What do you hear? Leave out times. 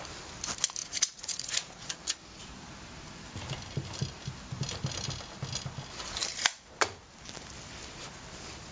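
Hitachi C12FDH miter saw being lifted and set onto the metal mounting brackets of a DeWalt DWX723 miter saw stand. It makes an irregular string of metal clicks, clanks and knocks as the saw is fitted and seated.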